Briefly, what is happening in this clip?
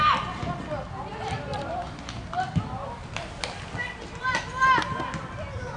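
Young football players shouting and calling out across the pitch during play, with running footsteps and a few dull thuds.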